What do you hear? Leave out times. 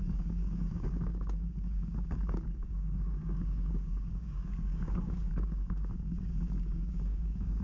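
BMC FS01 mountain bike rattling down a dirt trail at speed. Wind on the microphone and the tyres on the dirt make a steady, loud, low rumble. Frequent short knocks and clatters from the chain and frame come through it over the bumps.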